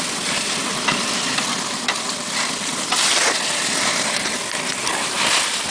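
Hamburger patties and dripping grease sizzling over open flames on a grill, a steady hiss with scattered sharp pops. It swells louder twice, a little past three seconds in and again about five and a half seconds in.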